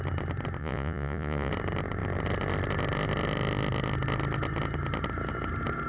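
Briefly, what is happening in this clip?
Car driving, its engine running steadily under road and tyre noise, heard from inside the cabin.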